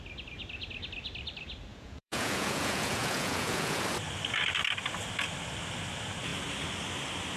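Shallow stream rushing over boulders, a steady hiss of water that begins about two seconds in, after a brief rapid high ticking. About four and a half seconds in, a short cluster of sharp clicks rises over the water.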